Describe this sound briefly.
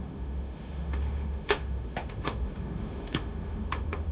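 Light metallic clicks and taps from a BMW M52TU connecting-rod bearing cap and its parts being handled and fitted onto the crankshaft: about a dozen short, scattered clicks.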